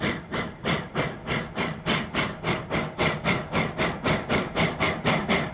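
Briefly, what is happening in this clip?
Steam locomotive No. 644 exhaust chuffing as it pulls a train away.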